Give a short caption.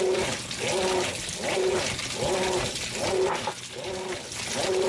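Whirlpool Cabrio top-load washing machine filling on its Deep Water setting.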